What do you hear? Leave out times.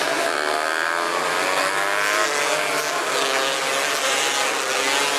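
Several 270cc micro sprint cars racing together, their engines revving, with overlapping engine notes rising and falling as the cars go through the turns and pass.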